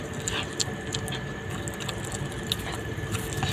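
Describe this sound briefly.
A stray puppy chewing and biting food, heard as faint scattered clicks and crunches.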